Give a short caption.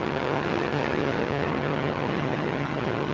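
Saab 340's twin turboprop engines at taxi power: a steady propeller drone made of several steady tones over a rushing hiss, holding at a constant level as the airliner taxis.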